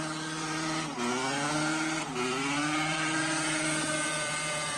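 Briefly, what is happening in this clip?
KTM 250 dirt bike engine held at high revs in a stationary burnout, the rear tyre spinning on the ground. The revs dip sharply and climb back a few times.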